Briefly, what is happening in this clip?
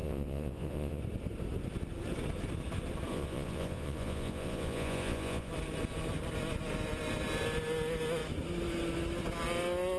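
Honda CR125 125cc two-stroke single-cylinder engine of a shifter kart at full throttle, heard onboard. Its pitch climbs and drops sharply at each gear change.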